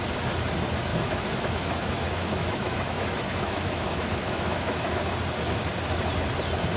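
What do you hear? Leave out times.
Steady rumble and hiss of a long freight train of tank cars rolling past, mixed with rain, heard from inside a car.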